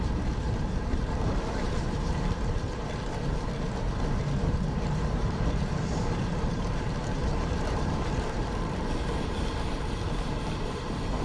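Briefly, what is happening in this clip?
Wind rushing over the microphone of a camera on a moving road bike, mixed with tyre and road noise.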